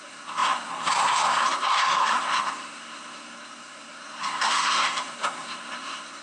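Metal tie-down hardware rattling and scraping against the flatbed deck at a car's front wheel as it is secured for towing, in two bursts a few seconds apart, over a faint steady hum.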